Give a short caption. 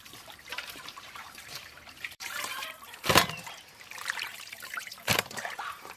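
Hands rubbing small river fish with coarse salt in an aluminium bowl to clean them.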